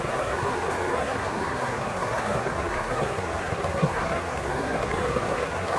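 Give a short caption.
River water rushing over a shallow, rocky riffle: a steady, even rush of flowing water.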